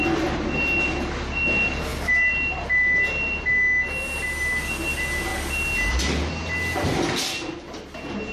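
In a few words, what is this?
backup alarm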